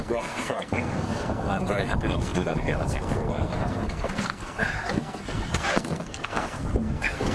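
Sea water splashing around a boat at sea, with wind buffeting the microphone and indistinct voices.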